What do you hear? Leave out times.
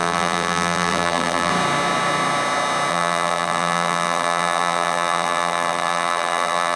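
Butane hot air torch running steadily: a constant hiss with a high whine.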